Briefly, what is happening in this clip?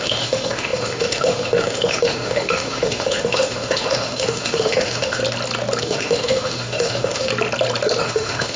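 A thin stream of water falling from an outlet pipe into the water, a steady splashing trickle.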